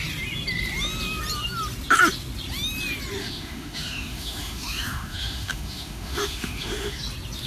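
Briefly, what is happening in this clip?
Several young kittens mewing over and over in short, high, arching mews.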